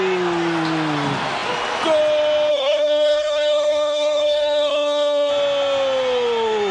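Brazilian football commentator's long drawn-out goal shout ("Gooool") in two held breaths: the first slides down in pitch over about two seconds, the second is held steady for about five seconds and falls away near the end.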